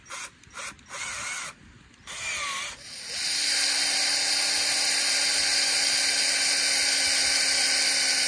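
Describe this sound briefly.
Cordless drill with a wood bit.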